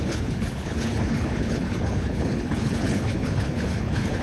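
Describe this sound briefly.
Train running at speed, heard from inside a coach at an open window or door: a loud, steady rumble of wheels on rails with rapid clicking over the rail joints.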